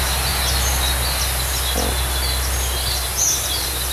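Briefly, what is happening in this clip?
Small birds chirping in short, high calls over a steady low rumble.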